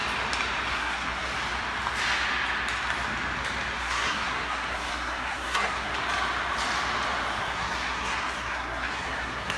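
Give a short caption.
Ice hockey practice sounds: skates scraping and sticks and pucks clattering, with a few sharp cracks of pucks striking sticks, pads or boards.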